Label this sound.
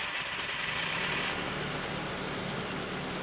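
car engine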